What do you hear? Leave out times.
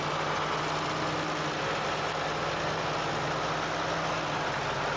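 County 1124 Highland Bear four-wheel-drive tractor's diesel engine running steadily as the tractor works.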